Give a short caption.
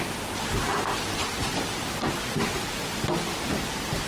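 Light, irregular taps and knocks on a wooden cutting board as the cut-off ends of oranges are set down and handled.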